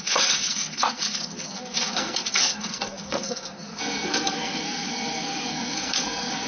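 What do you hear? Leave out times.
Kitchen knife chopping chayote on a plastic cutting board.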